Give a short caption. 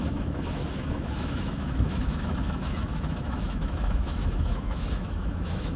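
Automatic car wash heard from inside the car.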